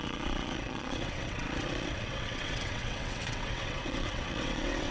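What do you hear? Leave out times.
Dirt bike engine running under load while riding a trail, revving up and falling back again and again as the throttle is worked.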